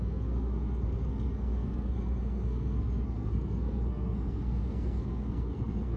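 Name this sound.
ferry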